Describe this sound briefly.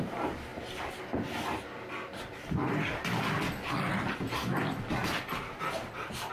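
A mother dog and her puppy play-wrestling: irregular bursts of dog noises and scuffling on the floor.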